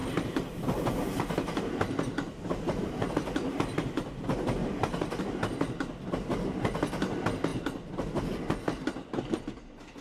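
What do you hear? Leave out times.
JR West 381 series Yakumo limited express passing along the platform.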